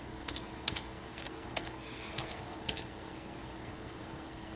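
Soft, irregular clicks and taps, roughly one every half second to second, as a foam sponge dauber is pounced onto a wet paper towel and dipped into a plastic paint palette. A faint steady hum sits underneath.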